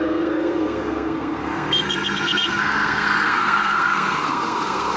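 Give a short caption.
Small road cars driven on the limit through track corners, tyres squealing several times over their engines as they pass.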